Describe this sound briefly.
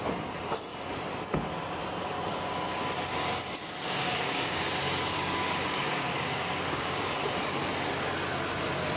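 Truck engine idling steadily.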